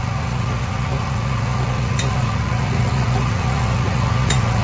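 Champion 4250-watt open-frame inverter generator's single-cylinder engine running steadily, with little change in its sound as a 250-watt heat lamp load is switched on and off. The lamp's switch clicks three times, about two seconds apart.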